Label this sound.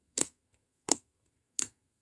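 slime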